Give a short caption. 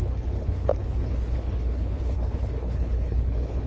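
Steady low rumble of a moving vehicle heard from inside, with a few light knocks.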